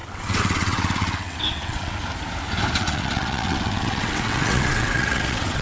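Small engine of an auto-rickshaw (tuk-tuk) running close by, coming in loud about half a second in and holding steady.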